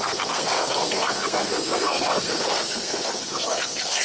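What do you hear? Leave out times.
CNC plasma cutter torch cutting through steel plate: a loud, steady hiss with a crackling arc. It starts suddenly right at the outset, just after a brief quiet gap.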